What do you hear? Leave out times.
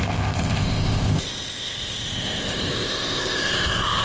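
Live-steam garden-scale train running on its raised track: the metal wheels roll and rattle over the rails. The sound swells and fades several times as the train passes.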